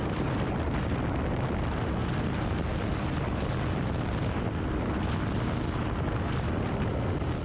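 Motorcycle ridden at about 150 km/h: loud, steady wind rush over the microphone, with the bike's engine running underneath.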